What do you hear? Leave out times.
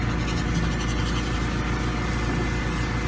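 A steady low mechanical hum with an even hiss, unchanging throughout.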